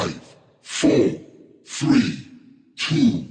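A voice making breathy sigh-like sounds, repeating evenly about once a second.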